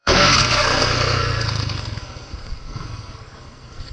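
Dual-sport motorcycle engine, cutting in abruptly a quarter second in, loud and close at first, then fading steadily as the bike moves away down the trail.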